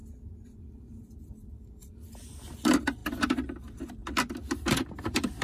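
A quick run of hard plastic clicks and rattles as the carbon-fibre-wrapped trim piece of an aftermarket wireless charger is handled and pressed into a Tesla Model 3's centre console. It starts about two and a half seconds in, after a quiet stretch.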